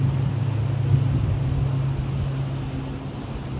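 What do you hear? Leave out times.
Steady low hum of the lake freighter Great Republic's engines and machinery as the ship passes close by, over a hiss of wind and moving water.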